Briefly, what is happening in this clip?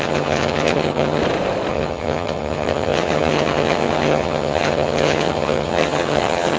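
Motorcycle riding along a road: a steady mix of engine and wind rush over the microphone, growing slightly louder as it goes.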